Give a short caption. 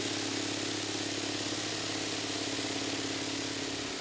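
Burr King vibratory tumbler running, its bowl of ceramic media churning and hissing over a steady motor hum as it deburrs machined metal parts.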